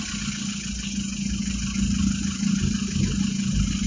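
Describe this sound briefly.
Traffic noise heard from inside a car in slow traffic.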